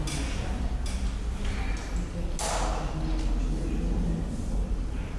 Ospedale Maggiore, Piazza dell'Ospitale, Trieste, Italy - waiting room
hospital, waiting room
(SD702, DPA4060)